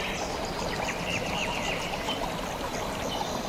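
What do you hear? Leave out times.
River water flowing steadily, with small birds chirping repeatedly over it in short high calls.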